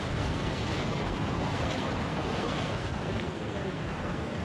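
Small waves washing and splashing against jetty boulders in a steady wash, with wind buffeting the microphone.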